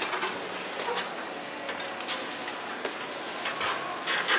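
Steady background noise of a large exhibition hall, with a couple of short knocks or clicks a little after four seconds in.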